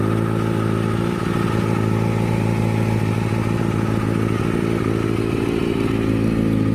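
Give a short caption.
Kawasaki ZX-6R 636 inline-four motorcycle engine idling steadily through an aftermarket S2 end-can silencer.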